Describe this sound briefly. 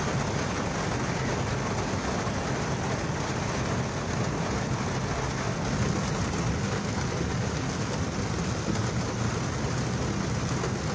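Steady hiss of heavy rain falling on a wet road.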